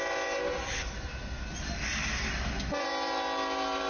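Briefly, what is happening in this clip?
Diesel freight locomotive's air horn sounding a series of long blasts with a short one among them, the grade-crossing warning, as the train approaches.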